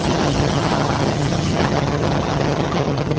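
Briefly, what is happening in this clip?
Car driving off fast over a dirt drive, a low engine hum under heavy wind buffeting on the microphone.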